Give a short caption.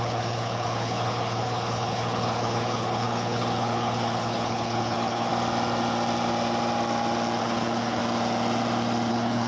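Diesel tractor engine running steadily.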